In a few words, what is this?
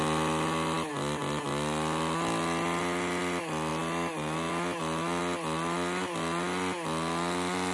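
chainsaw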